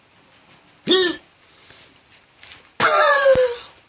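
Two short wordless vocal sounds: a brief one about a second in that rises and falls in pitch, and a longer one about three seconds in that slides down in pitch.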